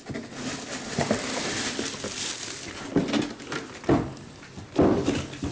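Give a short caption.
Clear plastic bag crinkling and rustling as a full-size football helmet is worked out of it, with a few dull knocks from the box and helmet being handled.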